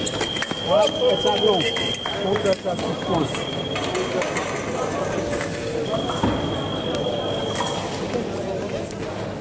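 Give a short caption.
Electric fencing scoring machine sounding a steady high beep.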